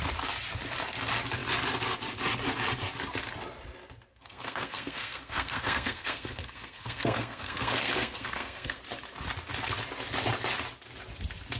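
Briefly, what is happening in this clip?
A cardboard parcel sealed with lots of packing tape being cut and torn open by hand: irregular crackling, crinkling and ripping of tape and cardboard.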